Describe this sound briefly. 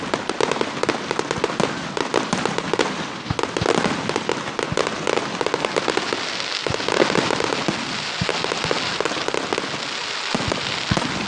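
Fireworks display.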